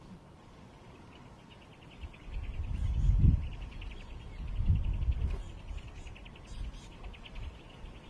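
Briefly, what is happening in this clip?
Wild birds chirping and calling.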